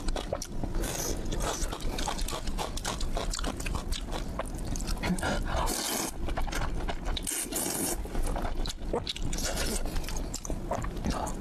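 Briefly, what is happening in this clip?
Close-miked eating of spicy rice-noodle soup: broth sipped from a ladle, noodles slurped, and steady wet chewing with frequent lip smacks and clicks.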